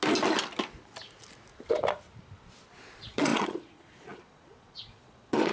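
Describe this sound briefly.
Clinks and clatter of small scrap parts from dismantled household appliances being handled and dropped, metal and plastic pieces knocking together. The sounds come in irregular bursts separated by quieter pauses.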